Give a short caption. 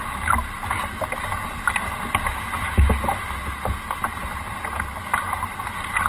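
A canoe being paddled slowly through lily pads, picked up from its bow: a low, steady wash of water and hull noise, broken now and then by sharp single knocks.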